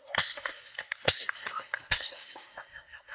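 Gunfire: a handful of sharp, irregularly spaced cracks, the loudest about half a second, one, and two seconds in.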